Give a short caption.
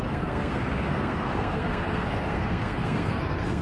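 Steady road traffic from cars and motorcycles driving along a busy multi-lane city road.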